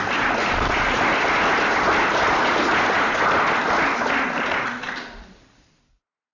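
Audience applauding, loud and steady, then fading out about four and a half seconds in.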